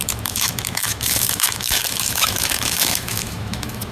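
Foil booster pack wrapper crinkling and tearing as it is ripped open, a rapid run of crackles.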